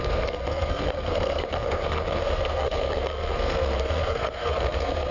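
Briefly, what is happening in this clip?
Wind rushing over a handlebar-mounted camera's microphone on a road bike descending at high speed: a loud, steady roar with a low rumble.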